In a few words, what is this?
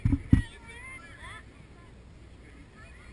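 microphone thumps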